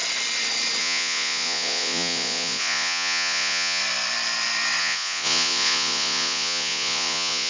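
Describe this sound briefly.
Electric power tools running on wood, the motor pitch dipping and recovering as they work under load.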